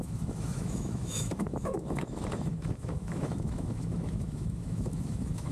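Strong wind rumbling on the microphone, with scattered short knocks and clicks.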